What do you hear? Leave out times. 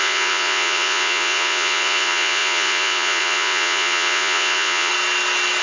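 Proxxon MF 70 mini milling machine with a CNC conversion milling aluminium: the spindle runs with a steady whine of several held tones over a dense hiss.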